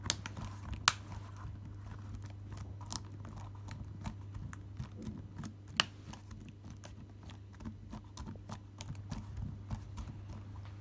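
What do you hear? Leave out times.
Typing on a Packard Bell Dot S netbook's chiclet keyboard.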